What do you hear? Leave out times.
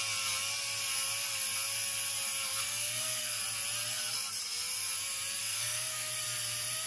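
Air die grinder spinning a rubber surface-prep wheel against an aluminum oil pan flange, stripping old silicone sealant: a steady high whine over air hiss.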